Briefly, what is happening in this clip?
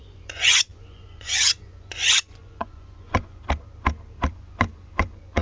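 Four short rasping scrapes.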